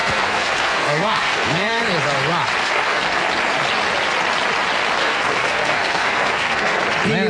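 Studio audience applauding steadily. A man's voice is heard briefly over it about a second in, and talking starts again near the end.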